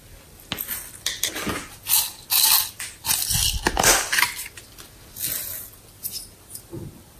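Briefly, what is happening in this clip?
Hands working glossy slime topped with foam slime and clay: scattered small clicks and taps as bits are added.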